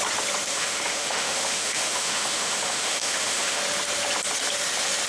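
Floured, egg-dipped chicken pieces deep-frying in hot oil in a wok: a faint, steady sizzle and bubbling with scattered crackles, and a few sharper pops past the middle.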